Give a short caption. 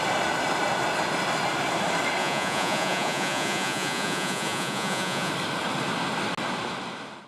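Freight train wagons rolling past close by: a steady rumble and rattle of wheels on rail joints.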